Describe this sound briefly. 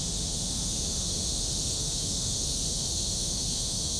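Steady outdoor background noise: a constant high hiss over a low rumble.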